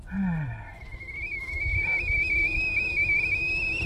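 Whistling kettle coming to the boil. A high whistle starts about half a second in and grows steadily louder, its pitch creeping slightly upward.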